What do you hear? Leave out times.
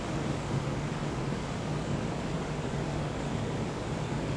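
Steady, even rushing of ventilation fans in a ship's engine room, with a faint low hum under it.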